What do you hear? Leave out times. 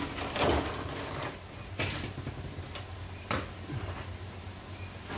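A few separate knocks and scrapes of rusty sheet metal as the rear guard of a 1964 Datsun 1000 wagon is pulled and handled.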